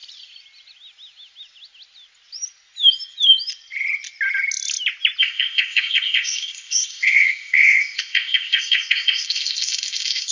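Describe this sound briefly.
Tit nestlings begging in the nest box.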